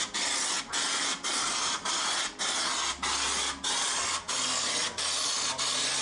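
Air-fed bedliner spray gun spraying U-POL Raptor bedliner onto the inside of a car cabin's roof: a loud hiss of air and coating, pulsed in short bursts with brief breaks about every half second.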